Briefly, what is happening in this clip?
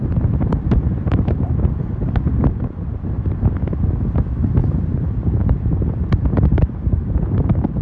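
Wind buffeting the microphone of a phone filming from a moving car, over a steady low rumble of road noise.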